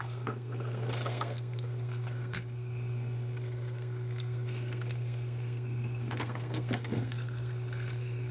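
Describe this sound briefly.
Small DC gear motors of a D2-5 line-following robot car kit running with a faint steady whine, broken by scattered clicks and knocks as the little car rolls and bumps across its paper track. The car runs but does not follow the line as it should; the builder suspects the adjustment potentiometers.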